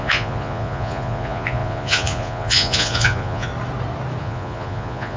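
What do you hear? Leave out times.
Plastic toy building bricks being handled and pressed together.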